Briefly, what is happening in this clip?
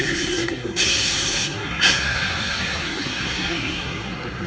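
Amusement ride vehicle rumbling steadily along its track through a dark ride.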